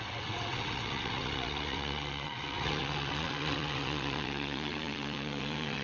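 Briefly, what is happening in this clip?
Mahindra 575 tractor's four-cylinder diesel engine pulling a fully loaded dumper trolley.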